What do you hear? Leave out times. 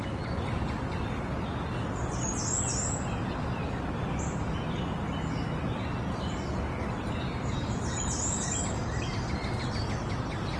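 Birds chirping over steady outdoor background noise.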